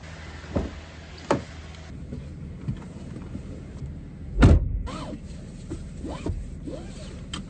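Someone getting into a car: a few sharp clicks and knocks, then one loud thump about four and a half seconds in, typical of the car door shutting, with the seatbelt being pulled across and smaller knocks after it.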